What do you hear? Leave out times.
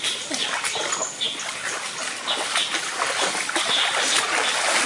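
Water splashing and sloshing in uneven surges as a giant panda moves about in its pool.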